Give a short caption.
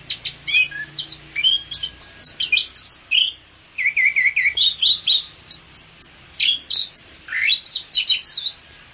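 Chestnut-capped thrush (anis kembang) singing a fast, unbroken run of varied high chirps, whistles and short trills.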